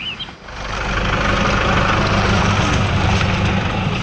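Pickup truck's engine running steadily as it drives along a rough dirt track, beginning suddenly just under a second in after a brief quiet moment with a faint high chirp.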